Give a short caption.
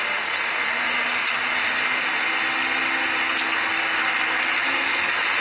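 Steady running noise of a Holmer Terra Variant 600 self-propelled slurry applicator, heard inside its cab while driving. A faint low hum comes and goes, with a few light clicks.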